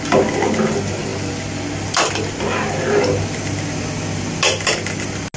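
Metal spoon stirring wet rice in a large aluminium cooking pot, with soft scraping and sharp clinks of the spoon against the pot: once about two seconds in and twice near the end.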